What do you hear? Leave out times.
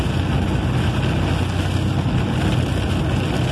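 Inside a truck cab driving through heavy rain: the engine's steady low drone under a constant hiss of rain and tyre spray on the wet highway.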